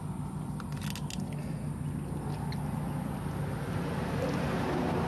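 Water sloshing and splashing in a tub as hands wash an eel, growing louder over the last couple of seconds, over a steady low hum of a motor running in the background.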